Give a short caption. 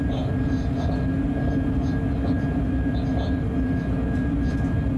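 Freight train running steadily at speed, heard from the locomotive cab: a continuous rumble of wheels on rail with a steady electric hum, and faint short high-pitched ticks here and there.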